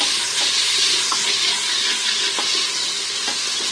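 Onion-tomato masala with yogurt sizzling in ghee in a metal pot while a spatula stirs it, with a few light scrapes and taps against the pot. The yogurt's water is being cooked off.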